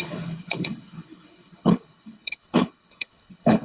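A scattering of light, sharp clicks, several in quick pairs, with a few softer, duller knocks between them.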